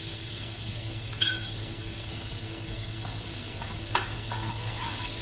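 Butter sizzling as it melts in a nonstick pan, with a plastic spatula stirring and knocking against the pan a few times. The loudest knock comes about a second in and rings briefly.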